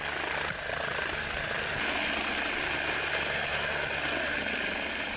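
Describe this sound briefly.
Army helicopter hovering low overhead, its rotor noise mixed with wind buffeting and sea water splashing over a diver's headcam.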